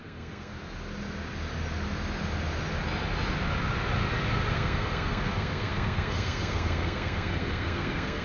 Jungli City, Taoyuan County - Noise
Traffic Noise, Factory noise, Sony PCM D50+ Soundman OKM II